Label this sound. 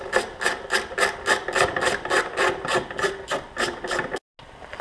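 ratchet wrench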